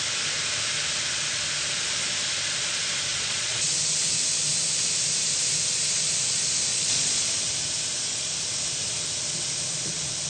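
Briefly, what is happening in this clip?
Bikkura Tamago bath ball fizzing as it dissolves in a basin of water: a steady hiss of bubbles that grows louder and softer in steps a few times.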